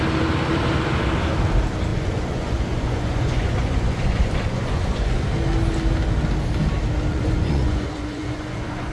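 Diesel engine and road noise of a TNSTC bus on the move, heard from inside its cabin: a steady rumble with a faint steady hum in it. The noise eases a little near the end.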